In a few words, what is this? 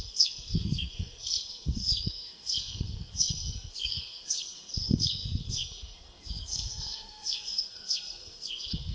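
bird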